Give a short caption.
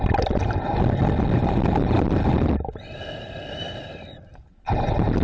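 Underwater breathing of the swimmer holding the camera.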